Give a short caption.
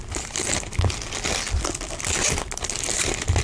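Trading-card pack wrappers being torn open and crinkled by hand, in irregular rustling bursts that come and go throughout, with cards shuffled between them.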